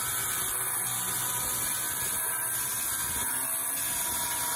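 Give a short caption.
Fujihama handheld electric circular saw running and cutting through plywood: a steady, high-pitched motor whine with the hiss of the blade in the wood.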